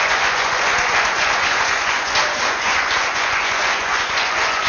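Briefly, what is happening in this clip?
Audience applauding.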